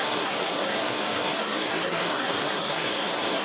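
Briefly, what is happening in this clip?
Textile carding machine running in a spinning mill, a loud, steady rushing noise that does not change.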